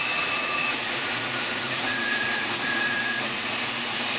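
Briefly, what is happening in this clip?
Homemade CNC router at work.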